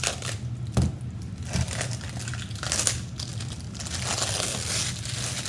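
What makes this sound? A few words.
wrapping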